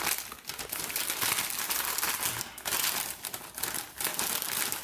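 Plastic snack packet crinkling and rustling as a hand rummages inside it among crunchy fried snacks, with many small crackles.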